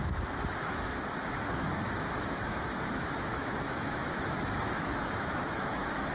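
Heavy storm rain falling steadily, an even hiss of rain on surfaces.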